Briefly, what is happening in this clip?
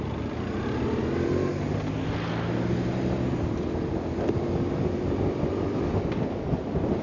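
BMW R 1150 RS boxer-twin engine running steadily under way, with wind rushing over the microphone.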